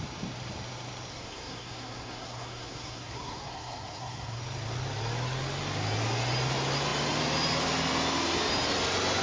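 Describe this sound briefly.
Subaru Legacy B4 2.0 GT's turbocharged 2.0-litre EJ20 flat-four engine idling steadily, heard at the open engine bay.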